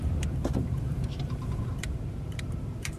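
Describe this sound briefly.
The 1987 Buick LeSabre's 3.8-litre V6, heard from inside the cabin while driving with the hood removed, so the engine is much louder than usual.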